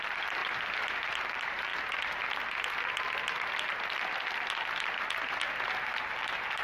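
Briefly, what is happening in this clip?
Large theatre audience applauding steadily, a dense, even clatter of many hands clapping.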